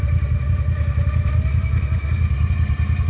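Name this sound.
winch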